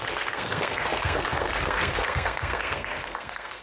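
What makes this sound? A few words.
applause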